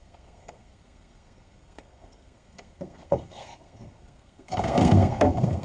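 Rattling and knocking in an aluminum jon boat as a hooked fish is brought aboard: a few faint clicks, then a loud clatter for about two seconds near the end.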